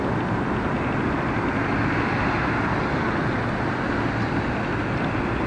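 A steady low rumbling noise with no distinct events.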